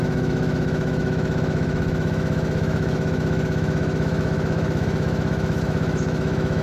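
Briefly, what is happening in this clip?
Walk-behind petrol lawn mower engine running at a steady speed.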